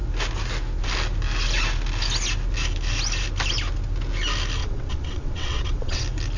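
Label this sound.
scraping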